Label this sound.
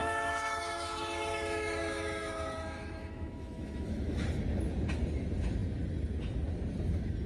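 train horn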